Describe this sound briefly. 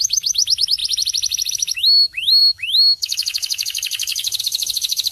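Domestic canary singing loudly.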